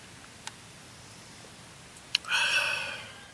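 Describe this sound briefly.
A man drinking a mug of beer in long swallows, with small throat clicks and gulps.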